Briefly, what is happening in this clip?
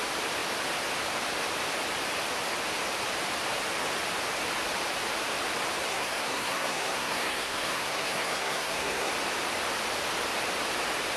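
Intense rain falling steadily on the leaves of mango and papaya trees, a constant even hiss with no separate drops or gusts standing out.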